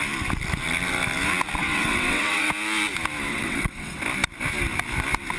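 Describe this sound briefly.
250-class motocross bike engine at full race pace, its pitch climbing and dropping over and over as the throttle is opened and rolled off through the track, with a steady rushing hiss.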